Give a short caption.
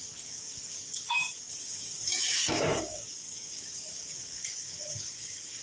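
Metal kitchen utensils clinking and knocking against a cooking pot in irregular, scattered strikes, over a faint steady hiss.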